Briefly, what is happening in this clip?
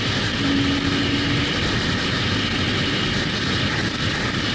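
Sports car on a race track, heard from on board.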